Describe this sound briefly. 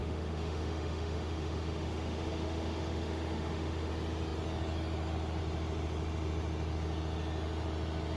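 Fishing boat's engine running steadily at low speed with a deep, even hum.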